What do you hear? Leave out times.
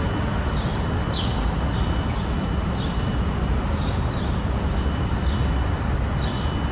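A low, distant vehicle rumble growing slowly louder as it approaches.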